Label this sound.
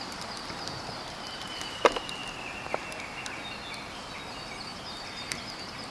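plastic bag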